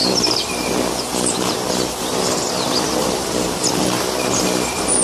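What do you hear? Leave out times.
Wild bird calls.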